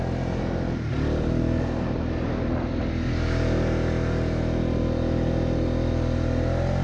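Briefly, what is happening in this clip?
Polaris four-wheeler (ATV) engine running steadily under throttle as it drives through snow, heard close up from the rider's seat.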